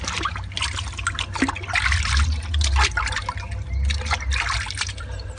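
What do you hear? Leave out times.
Hands sloshing and splashing in the water of an open rain-water butt, rubbed together to rinse off soil, in irregular splashes and trickles.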